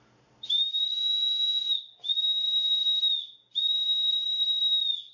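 The whistle built into the Leatherman Signal's ferrocerium rod, blown in three blasts of a little over a second each. Each blast is one steady, shrill, high note, pretty loud.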